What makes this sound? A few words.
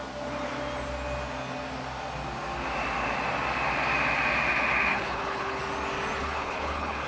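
breathing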